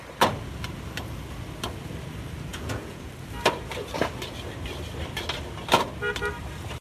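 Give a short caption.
Busy street ambience.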